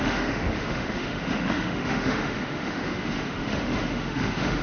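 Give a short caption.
New York City subway train running past at speed through an underground station.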